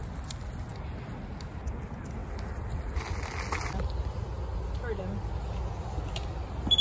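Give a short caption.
Steady low rumble of wind on the microphone.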